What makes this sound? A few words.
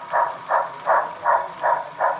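model locomotive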